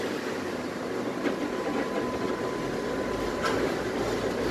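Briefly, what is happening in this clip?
Tatra T3SU tram running along the track, heard from inside the car: a steady rumble of wheels on the rails.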